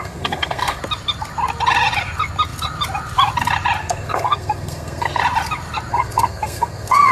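Recorded night-bird lure calls, the 'cuốc biển' (chích rẽ) bird-call recording from a USB, played through a small MP3 power amplifier into horn loudspeakers: short clucking calls in quick succession, with a couple of sharp clicks near the middle.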